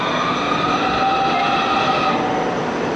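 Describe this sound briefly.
Low-floor light-rail tram running.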